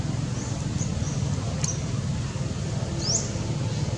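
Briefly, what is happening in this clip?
A scatter of short, high-pitched animal chirps and squeaks.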